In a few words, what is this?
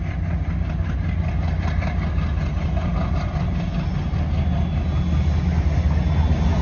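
diesel locomotive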